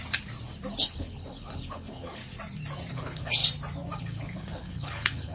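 A few light clicks from a motorcycle clutch pack of friction plates and steel rings being handled in the hands, over a steady low hum. Short high bird calls sound twice.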